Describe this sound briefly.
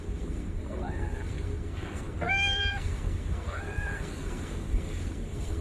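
Cats meowing.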